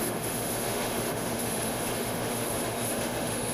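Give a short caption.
Small metal lathe running steadily while a ground-down cutoff blade turns a small groove into a steel spacer.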